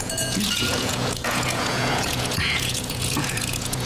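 Cutlery tapping and scraping on china dessert plates, with a few scattered light clinks over a steady low hum.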